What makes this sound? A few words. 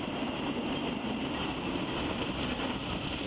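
freight train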